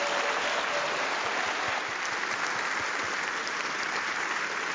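Audience applauding: steady clapping that eases slightly after about two seconds.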